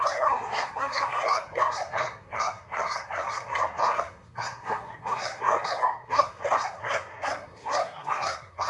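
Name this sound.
dog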